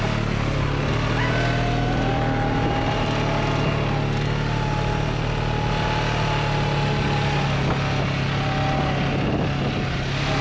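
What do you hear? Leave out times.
Off-road vehicle engine running under way, a steady drone with a higher whine that rises and falls in pitch as it drives.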